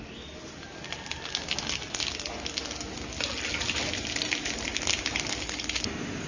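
Nigella seeds (kalo jeere) spluttering and crackling in hot mustard oil as a tempering, a dense run of rapid little pops. It starts about half a second in and cuts off suddenly near the end.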